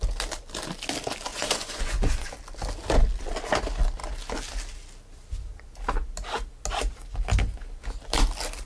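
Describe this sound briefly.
Plastic shrink wrap being torn and crinkled off a sealed box of trading cards, irregular crackling and tearing.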